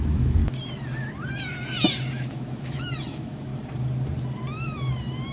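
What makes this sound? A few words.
kitten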